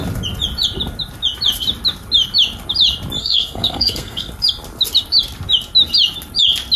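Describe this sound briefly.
Baby chicks peeping.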